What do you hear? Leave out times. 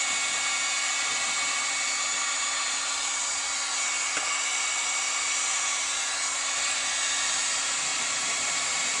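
Electric heat gun running steadily, its fan whine holding one high pitch. It is softening old coating on a steel floor pan so that the coating can be scraped off with a putty knife.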